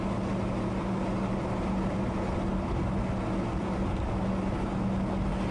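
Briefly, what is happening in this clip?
A vehicle driving at a steady speed: a constant engine drone with a low, even hum over road noise.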